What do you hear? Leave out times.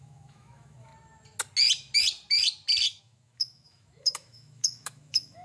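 Lovebird calling: sharp, high chirps repeated in quick runs.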